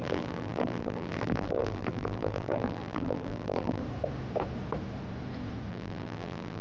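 High-heeled footsteps on a hard shop floor: irregular light clicks and taps, several a second, that die away about four and a half seconds in.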